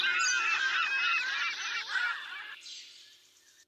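Many birds calling at once, fading out and ending about three seconds in.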